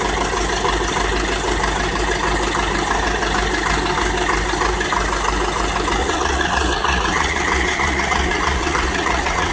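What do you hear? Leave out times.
An old YUMZ tractor is being started with its small two-stroke pony engine, which runs steadily while the levers on the engine are worked.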